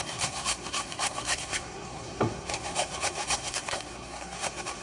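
A garlic clove being grated on a small handheld metal grater: a rasping scrape repeated about three strokes a second, with a couple of sharper clicks midway and the strokes growing weaker near the end.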